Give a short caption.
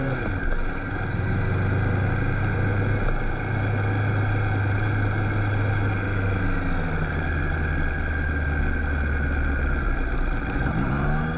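Motorcycle engine heard from an onboard camera while riding.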